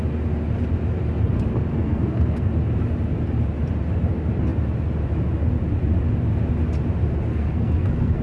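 Steady road noise inside a moving car: tyres rolling on wet asphalt, with the engine running underneath and a few faint ticks.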